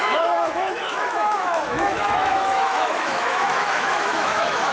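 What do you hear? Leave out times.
Crowd of spectators talking and shouting over one another, many voices overlapping in a steady din.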